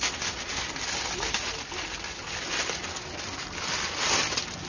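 Packaging rustling and crinkling as a parcel is opened by hand, loudest about four seconds in.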